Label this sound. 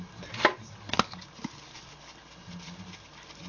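spice container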